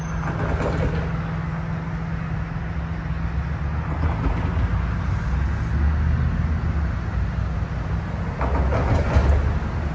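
Low, steady rumble of vehicle engines, with a steady hum that fades about two and a half seconds in and brief louder swells about half a second in and again near the end.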